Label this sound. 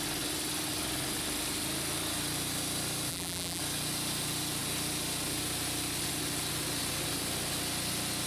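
air compressor engine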